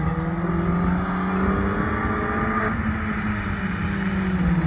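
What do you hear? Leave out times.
Stock Hatch autograss race cars with their engines revving hard on a dirt track. The engine note climbs.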